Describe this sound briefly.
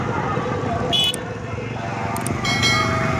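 Many motorcycles running together along a road, a steady rumble of engines.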